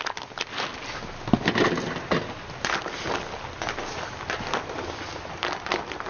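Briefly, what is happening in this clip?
Mussels sizzling and crackling in a hot wok, a dense spitting crackle with three brief breaks.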